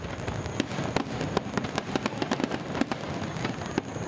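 Aerial fireworks bursting in quick succession: a dense run of sharp cracks and pops over a steady low rumble.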